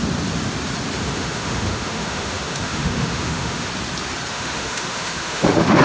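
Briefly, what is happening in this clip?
Heavy rain falling with thunder.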